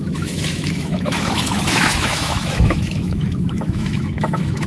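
A steady low rumble with water and wind noise aboard a small wooden outrigger fishing boat, with light handling clicks and one dull knock on the boat about three seconds in.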